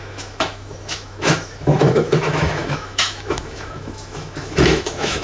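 A cardboard box being cut open along its tape and handled: scattered light clicks and scrapes, with a louder knock about four and a half seconds in.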